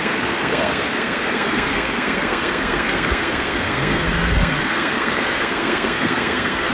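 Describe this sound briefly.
Shallow rocky river flowing steadily, an even rush of water.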